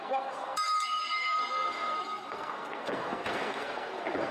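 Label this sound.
boxing match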